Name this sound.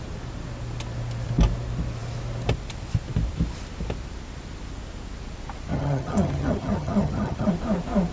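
car starter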